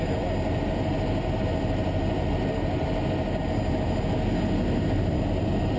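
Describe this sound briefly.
Helicopter engine and rotor noise heard from inside the cabin in cruising flight, loud and steady.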